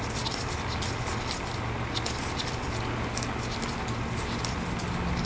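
Baseball trading cards being flipped through in gloved hands: faint, quick, irregular ticks and rustles of card stock over a low steady hum.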